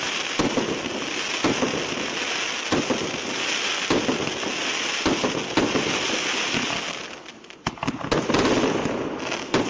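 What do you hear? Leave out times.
A 215-shot cake firework firing: a rapid series of sharp launch shots and aerial bursts.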